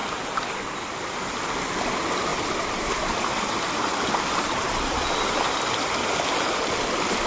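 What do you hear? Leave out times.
Small mountain stream rushing over rocks.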